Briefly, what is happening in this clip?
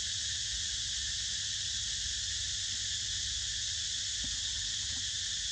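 Steady, unbroken chorus of insects buzzing at a high pitch.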